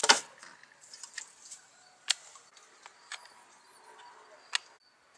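A door thuds once, about a third of a second in, followed by a few faint, sharp clicks and taps. A faint, steady, high insect trill comes in around the middle.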